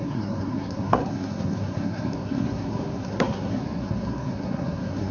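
Hot caramel-candy mixture, cooked to 116 °C, bubbling softly in a saucepan as butter is scraped in and stirred with a spatula. Two light clicks, about a second in and again about three and a half seconds in.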